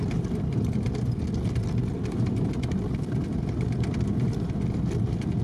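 In-cabin sound of a ZAZ-968M driving over a rutted snowy track. Its rear-mounted air-cooled V4 runs steadily, mixed with road noise and frequent small knocks and rattles from the car as it rides the ruts.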